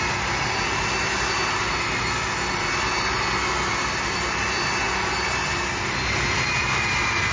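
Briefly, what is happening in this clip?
DCK KQU160 handheld electric paddle mixer running steadily, its motor whining as the spiral paddle churns a heavy cement-and-sand mortar in a plastic tub.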